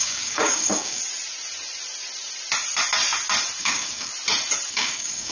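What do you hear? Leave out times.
Sliced onions sizzling in a little oil in a non-stick frying pan, a steady high hiss as they start to brown.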